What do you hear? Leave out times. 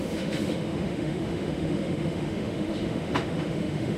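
Butane canister torch burning with a steady rushing hiss. A few sharp metallic clicks come through it.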